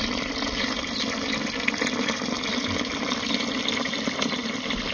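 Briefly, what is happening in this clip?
Water running steadily, a continuous flowing hiss with fine splashy ticks.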